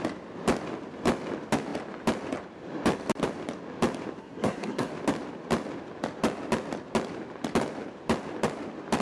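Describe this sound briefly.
Aerial fireworks going off in rapid succession.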